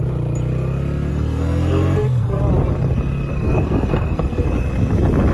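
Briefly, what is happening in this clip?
125 cc motorcycle engine running under way.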